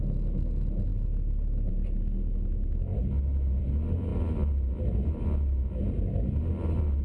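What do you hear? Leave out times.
Rally car engine heard from inside the cabin: idling steadily at the stage start.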